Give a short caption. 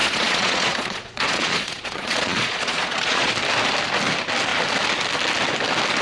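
Protective packaging wrap crinkling and rustling as it is pulled off new exhaust headers, with a few sharper snaps along the way.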